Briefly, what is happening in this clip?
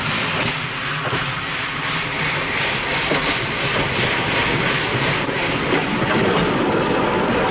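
Model T Ford rail car running along the track towards the listener and passing close, with regular clicking from its wheels on the rails.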